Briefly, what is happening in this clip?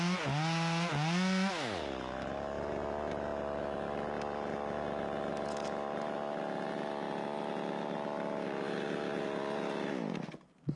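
Gas chainsaw revving up and cutting.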